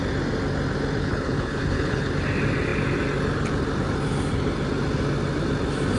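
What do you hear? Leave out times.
Tow truck's engine idling steadily, with a few brief light clicks from the hooks being attached.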